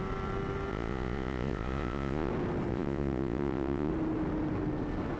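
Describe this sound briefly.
2009 Honda CBR1000RR's inline-four engine and exhaust under way at speed with wind rushing past.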